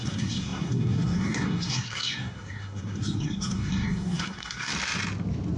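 Dry grain and seed rustling as a hand stirs them in a steel bowl, with lovebirds chirping in the background. A sharp knock near the end.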